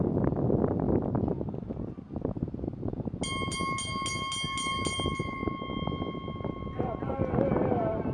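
Spectators chattering at a racetrack rail. About three and a half seconds in, a bell rings rapidly, about four strokes a second for some two seconds, and its tone then hangs on and fades over the next few seconds.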